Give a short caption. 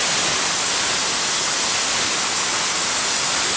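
Tenya Cut 80 plasma cutter cutting metal: a loud, steady hiss of the arc and air jet at the torch. The air comes from the machine's built-in compressor rather than an external one.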